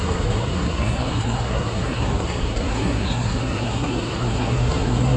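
Steady low rumble of road traffic and engines running.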